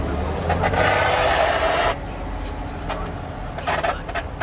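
SupaCat glider-launch winch running, heard from inside its cab: a steady engine drone with a louder rushing noise over it that cuts off abruptly about two seconds in.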